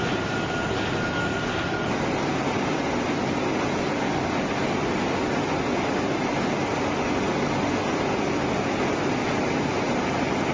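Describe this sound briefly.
Sterilization pouch reel production machinery running with a steady mechanical noise.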